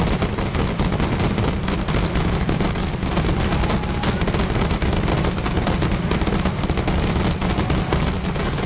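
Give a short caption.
Fireworks display firing a dense, unbroken barrage of bangs and crackles, so rapid that they run together into one continuous loud din.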